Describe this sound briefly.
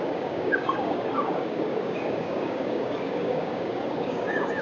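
Gulls calling: a series of short, rising and falling cries.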